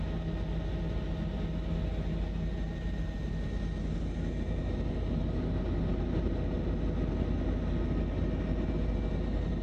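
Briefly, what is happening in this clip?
Tour helicopter's engine and rotor running steadily, heard from inside the passenger cabin: a loud, even noise with a low rumble and a few constant tones in it.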